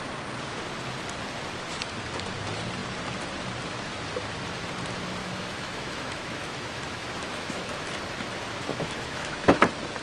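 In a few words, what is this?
street traffic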